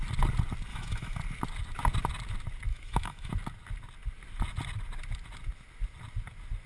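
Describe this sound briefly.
Mountain bike descending rough rocky singletrack: a steady low rumble from the tyres on the ground, broken by frequent sharp knocks and rattles as the bike hits rocks and bumps.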